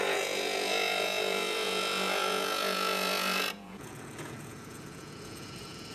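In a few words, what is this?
hacksaw, drill press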